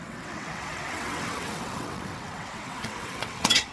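A road vehicle passing by, its road noise swelling and fading, followed near the end by a brief, sharp metallic clatter that is the loudest sound.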